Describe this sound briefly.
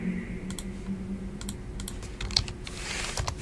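Scattered keystrokes on a low-profile computer keyboard.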